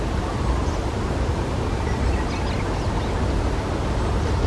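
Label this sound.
black kite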